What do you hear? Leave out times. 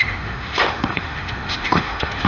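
Tennis racket striking the ball in volleys at the net.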